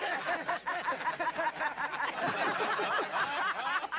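Several men laughing loudly and hard together at a joke's punchline.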